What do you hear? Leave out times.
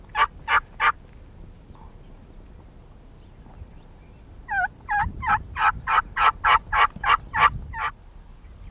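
An old WoodHaven Real Hen wooden box call yelping like a hen turkey.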